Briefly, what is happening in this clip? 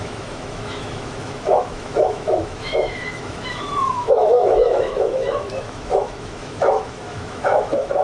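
A dog barking over and over in runs of quick barks.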